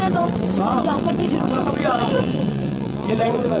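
High-pitched voices chattering over a steady low hum of road traffic.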